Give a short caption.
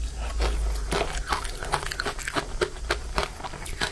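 Close-miked crunching and chewing of powdery ice dusted with matcha powder: a dense run of rapid, crisp crunches as mouthfuls are bitten and chewed.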